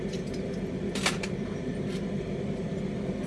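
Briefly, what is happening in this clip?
Steady droning hum and hiss of a lit glassworking bench torch, with three sharp clinks of glass: one early, two later on, the last the loudest.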